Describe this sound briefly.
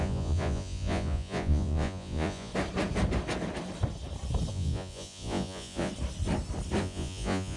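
Steam locomotive 46521, an Ivatt Class 2MT 2-6-0, pulling a passenger train past at close range.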